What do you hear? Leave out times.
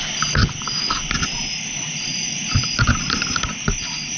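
Evening insect chorus: a steady high-pitched drone with a repeating pulsed call, broken by scattered clicks and knocks of gear being handled up in the tree.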